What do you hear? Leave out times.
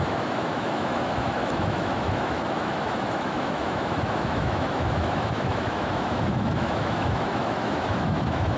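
Fast mountain river rushing over rocks in rapids, a steady loud wash of water, with a few low thumps on the microphone.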